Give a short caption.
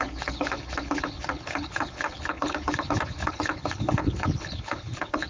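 Plunger hand pump of a pump-up pressure sprayer being worked quickly up and down to build pressure in the tank.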